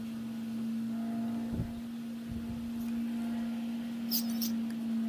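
Oil squeezed from a squeeze bottle into the oil galleries of a Mitsubishi 4G64 engine block, priming them before first start. There are a couple of soft handling knocks and a brief squirting splutter about four seconds in, over a steady low hum.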